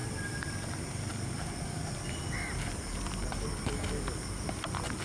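Outdoor background noise with a steady low hum, a few brief chirps near the start and about two and a half seconds in, and scattered light ticks in the second half, the loudest a single sharp tick about four and a half seconds in.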